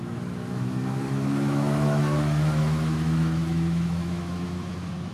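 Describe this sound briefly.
A motor vehicle's engine passing by.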